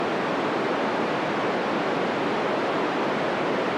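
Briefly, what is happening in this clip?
VHF FM radio receiver on 145.800 MHz giving steady static hiss while no signal is received.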